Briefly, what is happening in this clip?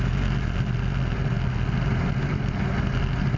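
Piston engine and propeller of a Wolf Pitts Pro aerobatic biplane running steadily at display power, heard from outside the aircraft with air rushing past.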